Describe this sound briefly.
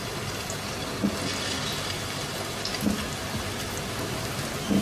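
Hot oil sizzling and crackling steadily around chicken koftas shallow-frying in a non-stick pan, with a few soft knocks as more raw koftas are set into the oil.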